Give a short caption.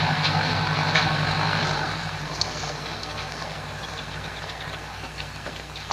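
A motor vehicle's engine running steadily.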